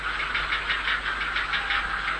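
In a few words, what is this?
heron chick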